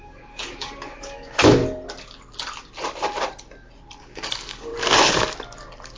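A sharp knock about one and a half seconds in, then the crinkling rustle of a paper microwave popcorn bag being handled and pulled open, with a longer, louder rustle near the end.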